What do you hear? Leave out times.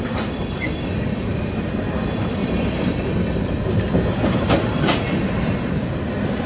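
Steel wheels of a CSX freight train's tank cars rolling past close by: a steady rumble with rhythmic clickety-clack as the trucks cross rail joints, and now and then a faint high wheel squeal.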